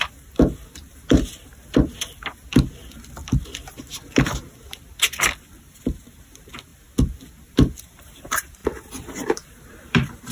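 Glue stick rubbed over a sheet of paper on a cutting mat in short, irregular strokes, each a brief scrape or tap, roughly one or two a second.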